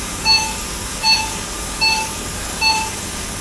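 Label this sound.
patient monitor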